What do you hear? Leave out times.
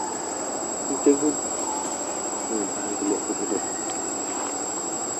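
Steady high drone of insects, a thin continuous tone.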